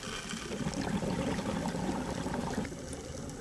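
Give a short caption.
Scuba diver breathing through a regulator underwater.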